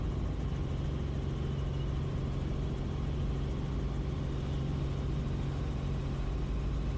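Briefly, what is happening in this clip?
Helicopter running steadily: a loud, constant engine and rotor drone with a steady low hum.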